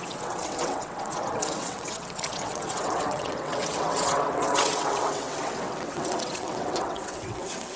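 Water trickling and running over a car's waxed paintwork as it sheets off the roof and bonnet, a steady splashy hiss that grows louder about halfway through.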